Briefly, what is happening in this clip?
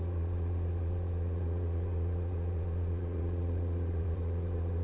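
Steady drone of a light airplane's piston engine and propeller in cruise, heard inside the cockpit, even in level and pitch throughout.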